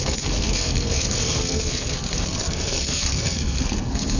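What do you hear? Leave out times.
Cabin noise of a city bus under way at speed: steady engine and road rumble with strong tyre and wind hiss and light rattling of the body, and faint whines that slide slowly down in pitch.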